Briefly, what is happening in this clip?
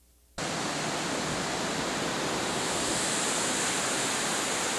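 Mill Creek in flood, the fast brown floodwater rushing down its channel in a steady, unbroken rush. It starts abruptly after a moment of silence.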